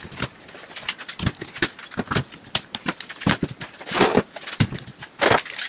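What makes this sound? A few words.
bar clamp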